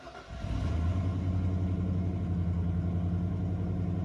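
1994 Ford Bronco's engine starting: a short stretch of cranking, catching about half a second in, then settling into a steady idle.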